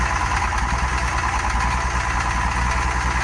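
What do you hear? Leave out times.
International UD-236 diesel engine in an old motor grader idling steadily after start-up, with a rapid even firing beat and a steady high whine over it.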